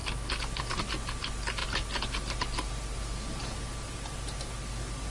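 Typing on a computer keyboard, quick keystrokes that stop about two and a half seconds in, followed later by a couple of faint clicks, over a low steady hum.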